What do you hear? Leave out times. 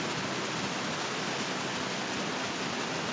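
A steady rushing noise with no distinct events.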